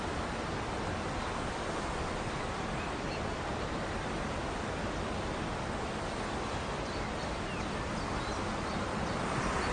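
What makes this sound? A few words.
ambient noise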